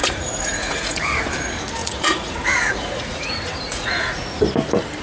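Stainless steel plates and bowls clinking as food is eaten by hand: one sharp clink about one and a half seconds in and a quick pair near the end. Birds chirp in the background.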